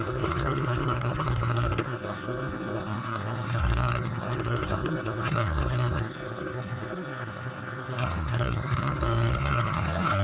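Suzuki GSX750F motorcycle's inline-four engine running under way at a mostly steady pitch. It drops quieter for a couple of seconds past the middle, then the revs climb again near the end.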